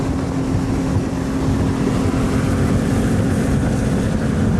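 Fishing boat's outboard engine running at speed, a steady drone with water and wind rushing past the hull.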